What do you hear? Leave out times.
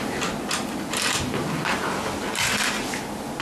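A Bengal cat playing with a small furry cat toy on a wooden floor: scattered light taps and clicks of toy and paws.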